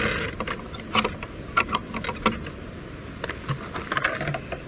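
A wooden hut door knocks shut with a low thump, followed by scattered light clicks and rustles as a small shoulder bag is handled.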